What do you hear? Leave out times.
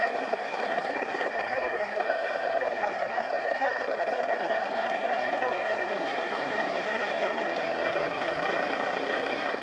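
Small motorbike engine running steadily under way.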